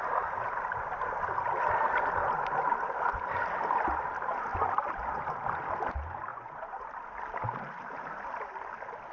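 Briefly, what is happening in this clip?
Muffled underwater sound picked up by an action camera in its waterproof housing: a steady rushing hiss of moving water, with scattered low knocks and bumps.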